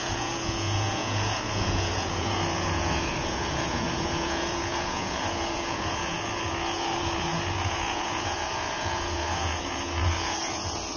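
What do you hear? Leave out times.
Corded electric dog clippers running with a steady, even-pitched buzz as they cut through a dog's coat.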